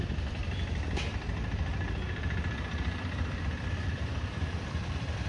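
Steady engine and traffic rumble of a busy street, with a short click about half a second in.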